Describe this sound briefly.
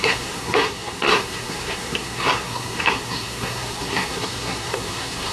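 A person biting and chewing pizza close to the microphone.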